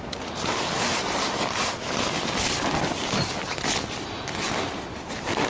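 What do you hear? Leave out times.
Irregular rustling and crunching with scattered light knocks, the handling and movement noise of someone moving about.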